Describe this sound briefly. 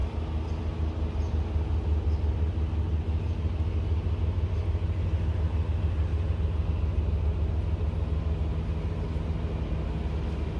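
A boat engine running steadily.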